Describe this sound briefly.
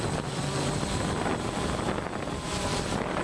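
A camera drone's rotors whir steadily and loudly, recorded up close. The pitch of the motor tones shifts a few times.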